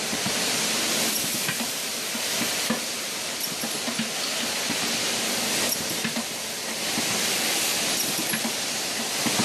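Semi-automatic riveting machine with an indexing table running: a loud, steady hissing and rattling noise that swells and eases every few seconds, with scattered sharp clicks.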